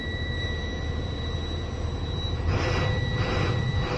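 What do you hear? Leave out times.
Mercedes-Benz OM926LA inline-six diesel of a 2009 Thomas Saf-T-Liner C2 school bus cold-starting after ten days unused.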